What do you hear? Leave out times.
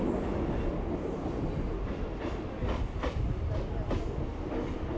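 Steady rumble and wheel clatter of a moving train heard from on board.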